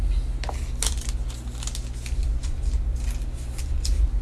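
Topps Chrome trading cards being handled and slid against one another, making scattered light clicks and flicks over a steady low hum.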